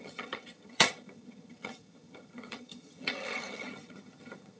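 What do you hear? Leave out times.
Aluminum slat tabletop of a folding camping table being fitted and snapped onto its frame rails.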